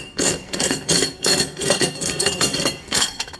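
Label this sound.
clamp bar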